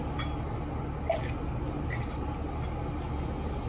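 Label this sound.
animal chirping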